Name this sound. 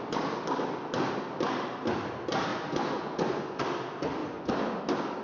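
broomstick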